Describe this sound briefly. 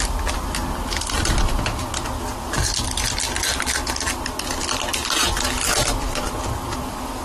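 Foil wrappers of Panini Illusions football card packs being torn open and crinkled by hand.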